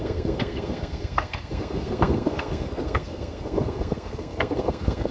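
Sumitomo SH210 hydraulic excavator working, its diesel engine giving a steady low rumble, with sharp clanks and knocks roughly once a second.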